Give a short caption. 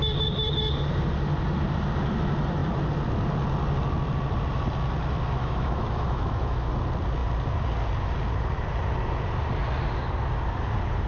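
Steady engine and wind rumble from a moving motorcycle in road traffic.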